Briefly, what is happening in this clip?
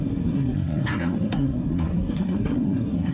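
A steady low rumble under scattered sharp metal clinks and knocks as a steel snow-plow mounting bracket is handled and pressed against a pickup truck's frame.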